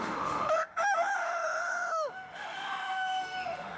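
Rooster crowing, starting just under a second in: a long held call that drops sharply in pitch just after two seconds, followed by a second, lower drawn-out note.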